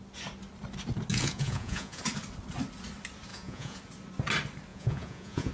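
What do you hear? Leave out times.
Soft footsteps and small knocks from someone walking through a doorway onto a tiled floor.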